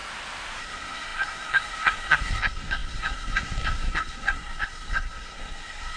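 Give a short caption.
Two runs of turkey yelps.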